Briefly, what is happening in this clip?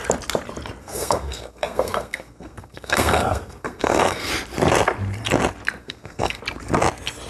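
Several people eating together: chewing and biting, with small clicks of chopsticks and spoons against bowls scattered throughout.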